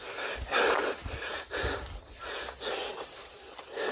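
A cyclist panting hard in quick, even breaths, about two a second, while pedalling up a steep climb, out of breath from the effort.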